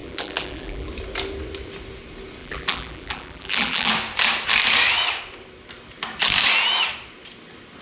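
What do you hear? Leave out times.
Power ratchet running in several short bursts.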